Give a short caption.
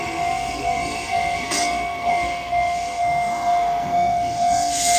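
Ex-Tokyo Metro 01 series electric train pulling into a station and slowing to a stop, with a steady whine over the running noise that grows louder as it nears.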